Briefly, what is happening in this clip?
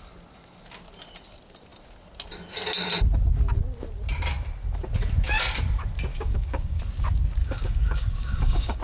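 Chickens clucking as a flock crowds round to be fed.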